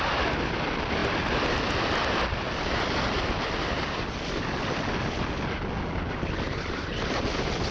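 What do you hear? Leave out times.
Heavy, steady wind noise buffeting the microphone of a camera mounted on the outside of a 2016 Subaru WRX STI as it drives a dirt rallycross course, with the car's tyre and engine noise mixed in underneath.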